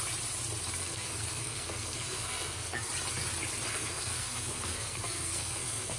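Chicken in thick tomato gravy bubbling in an aluminium karahi over high heat, with a steady low hum beneath. A wooden spoon stirs it, giving a few faint scrapes and knocks against the pan.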